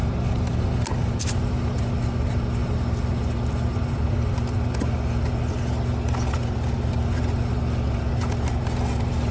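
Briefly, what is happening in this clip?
Steady low hum, with a few sharp clicks and light metallic rattling as wire leads and a screwdriver are worked into the screw terminals of an electrical control panel.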